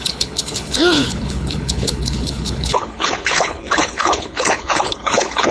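A cat gives one short rising-and-falling meow about a second in. After that a dog laps from a stainless steel bowl in quick, even wet strokes, about four a second.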